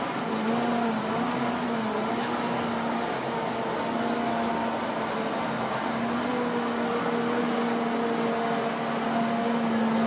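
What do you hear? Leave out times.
Volvo FH16 log truck's 16-litre engine running steadily to drive the hydraulics of its loading crane as the grapple lifts logs. It gives a continuous mechanical hum whose pitch wavers and shifts slightly as the crane works.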